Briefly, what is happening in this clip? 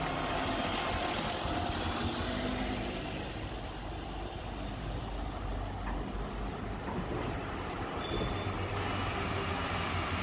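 Diesel city buses moving through a bus interchange, engines running and tyres rolling.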